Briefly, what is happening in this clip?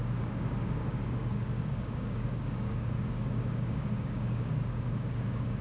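Steady low engine drone.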